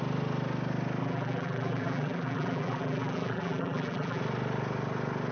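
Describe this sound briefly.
Craftsman T100 riding lawn tractor's engine running steadily at raised throttle as the tractor drives forward, with the mower blades disengaged.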